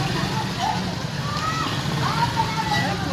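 Street sound from a handheld phone recording: motorcycle engines running close by, with people's voices calling out over the traffic noise.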